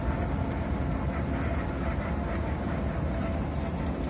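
Wirtgen W 100 cold milling machine at work: its diesel engine and milling drum run as a steady, heavy drone with a constant whine over it while it cuts into the asphalt road surface.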